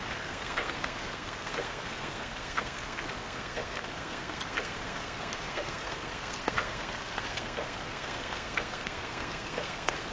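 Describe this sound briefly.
Steady rain pattering: an even hiss dotted all through with small, irregular drop clicks.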